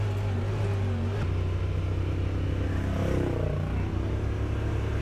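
Side-by-side UTV engine running under way with a steady low drone, its pitch shifting briefly a little past halfway.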